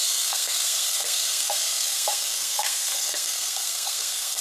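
Chopped onion sizzling in hot olive oil in a saucepan, a steady hiss. Over it come repeated light knocks and scrapes, about two a second, as the onion is knocked out of a plastic food-processor bowl into the pan.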